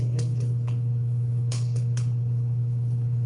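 Steady low electrical hum with a fainter higher steady tone, and a handful of sharp clicks or taps scattered through it, the loudest a little under one and a half seconds in.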